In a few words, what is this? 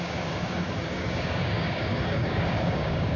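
turboprop aircraft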